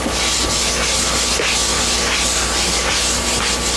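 A whiteboard eraser wiped back and forth across a whiteboard, a rubbing hiss rising and falling with each stroke, about two or three strokes a second.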